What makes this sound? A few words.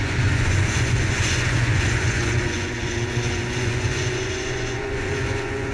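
motorcycle engine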